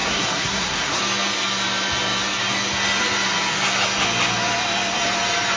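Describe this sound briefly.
Electric pasta machine running, its motor and rollers turning steadily as a sheet of fresh pasta dough is fed through, over a steady kitchen background noise.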